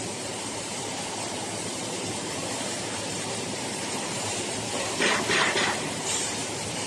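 Steady hissing background noise of a factory floor, with a few short, brighter rasping sounds about five to six seconds in and another near the end.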